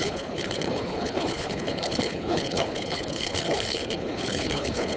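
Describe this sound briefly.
Roller coaster train rolling along its steel track: a steady rumble of wheels on rail with rushing air.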